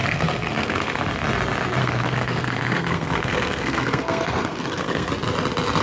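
A long string of firecrackers going off, a dense unbroken crackle of rapid pops.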